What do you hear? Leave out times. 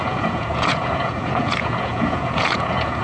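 Dishwasher running its wash cycle, heard from inside the tub: a steady rush of the circulation pump and spraying water.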